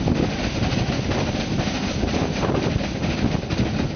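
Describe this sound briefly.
Steady loud running noise of a moving train heard from an open carriage window.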